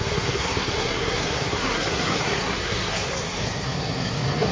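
Boeing 787-9 jet engines at takeoff power as the airliner climbs away, a steady low rumble with a crackling flutter.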